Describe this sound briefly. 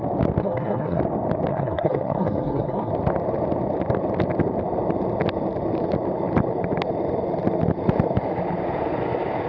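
Wind buffeting the microphone and road rumble from a vehicle moving along an asphalt road, with many small sharp rattling clicks.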